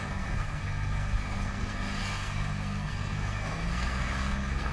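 Small motorboat's engine running steadily under way, with wind and water rushing past.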